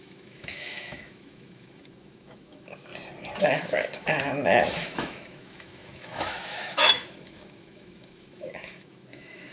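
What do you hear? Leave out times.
Chef's knife slicing raw salmon on a cutting board: short scrapes of the blade.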